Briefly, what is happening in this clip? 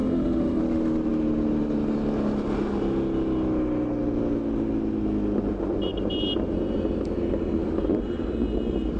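Motorcycle engine heard from the rider's seat: the revs fall steadily as the bike slows.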